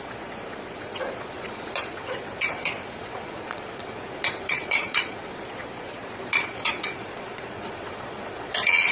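Metal spoon clinking and tapping against a metal cooking pot: short sharp strikes in small groups of two to four, with a longer clatter near the end.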